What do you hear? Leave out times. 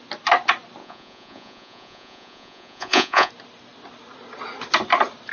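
Sharp plastic clicks and clunks from the piano-key transport buttons of a Jensen cassette deck being pressed and released, in several separate clusters.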